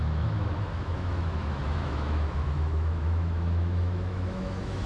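Road traffic noise: a steady low engine drone from queued trucks and cars, under a general traffic hum.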